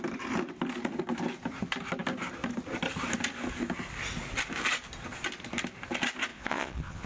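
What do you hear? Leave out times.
A dog mouthing, pushing and batting a plastic watering can about: a constant, irregular run of hollow clattering knocks, scrapes and rattles.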